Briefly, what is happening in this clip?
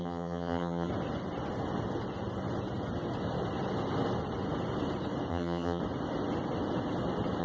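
Intercity passenger coach running at highway speed, heard from inside the cab: a steady engine drone under loud, even road and wind noise.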